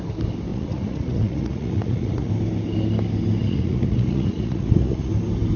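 Steady low mechanical hum, like running machinery or an idling motor, with a faint higher tone coming and going.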